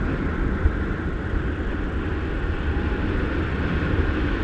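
Steady rush of wind over the camera microphone in paraglider flight: a low rumble with a hiss above it.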